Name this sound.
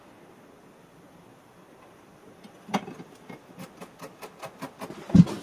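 tool handling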